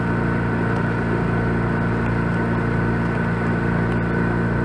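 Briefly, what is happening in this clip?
Motorboat engine running steadily at a constant speed, an even drone that does not change pitch.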